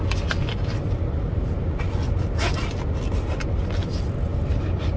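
Light rustling and clicking of a zippered wallet being handled, over a steady low rumble.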